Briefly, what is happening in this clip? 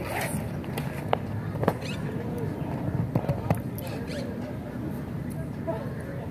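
Indistinct chatter of spectators' voices around an outdoor baseball field, with a few sharp knocks.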